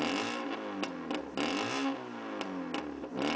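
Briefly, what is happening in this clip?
Vauxhall Astra 1.4 16v four-cylinder petrol engine heard at the tailpipes through an Irmscher double backbox and a 2-inch straight-through centre section.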